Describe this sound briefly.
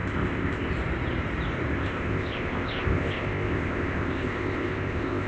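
Steady low outdoor background rumble.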